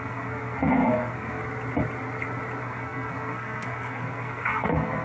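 A knife slicing through seared steak and striking a cutting board, giving a few short knocks about a second apart and a third near the end, over a steady low hum.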